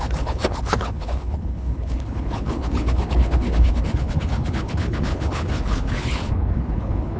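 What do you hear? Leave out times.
Stiff-bristled tyre brush scrubbing a soapy, foam-covered off-road tyre sidewall in a fast, steady run of short back-and-forth strokes.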